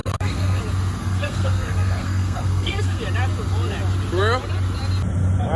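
Boat engine running with a steady low drone, under people talking in the background.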